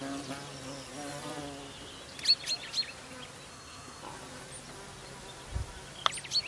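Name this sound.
red-backed shrike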